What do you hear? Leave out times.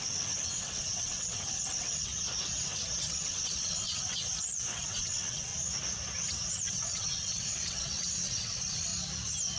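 Steady high-pitched drone of insects with a low rumble underneath.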